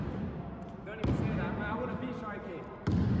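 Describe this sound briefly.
A basketball bouncing on a sports hall's wooden floor.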